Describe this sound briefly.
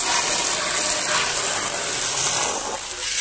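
Water jet from a handheld pressure spray gun hissing and spattering as it sprays a motorcycle's frame, exhaust, wheel and the wet ground.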